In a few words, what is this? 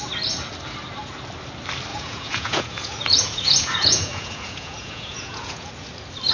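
bird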